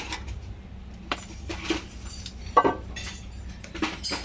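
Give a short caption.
Hand tools and metal parts clinking and knocking at irregular intervals at the flywheel of a MAN TGS truck engine, its gearbox removed for a clutch change.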